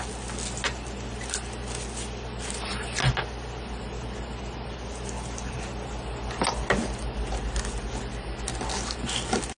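A few scattered light clicks and taps over a steady low hum, with one sharper knock about three seconds in and a cluster of small clicks between six and seven seconds.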